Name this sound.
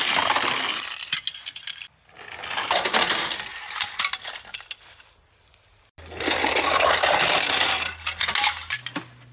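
plastic toys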